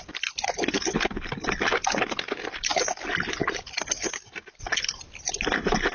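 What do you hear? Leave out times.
A person chewing and eating seafood coated in thick spicy sauce, with dense wet, crunchy chewing and smacking that comes in bursts with a few brief pauses.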